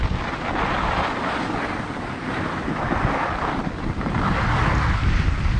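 Wind rumbling on the microphone, with several swells of hissing scrape as the filmer slides slowly over packed snow.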